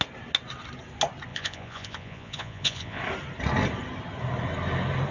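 A screwdriver ticking and scraping against steel as it pries at a lock ring on the splined shaft inside a truck's planetary hub: a string of sharp metallic clicks. From about three and a half seconds in, a steady low engine-like hum comes up underneath and stays.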